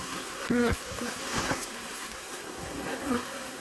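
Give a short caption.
Steady hum of a large honey bee colony over the open frames of a hive.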